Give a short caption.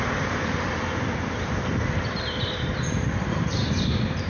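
A car drives past close by.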